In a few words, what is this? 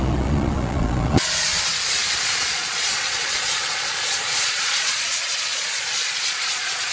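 steam locomotive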